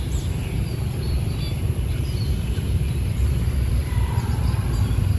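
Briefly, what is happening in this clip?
Outdoor ambience: a steady low rumble with scattered small bird chirps.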